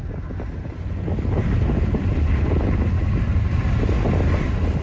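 Wind and road noise inside a car moving at speed, with wind buffeting the microphone; it grows louder about one and a half seconds in.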